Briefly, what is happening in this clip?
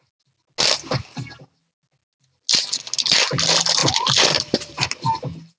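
A Bowman baseball card pack's wrapper being torn open and crinkled by hand: crackly tearing and crinkling in five bursts, with silent gaps between them.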